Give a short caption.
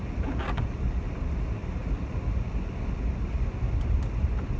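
Inside a moving car on a wet road.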